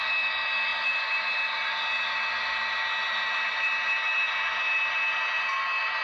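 Model diesel locomotive running past with a steady engine drone and high whining tones. From about five and a half seconds in, a short tone repeats roughly once a second.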